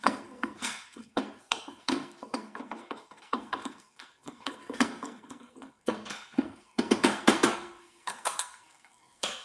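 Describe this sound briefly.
Wooden spatula stirring minced beef and tomato paste in a non-stick pot.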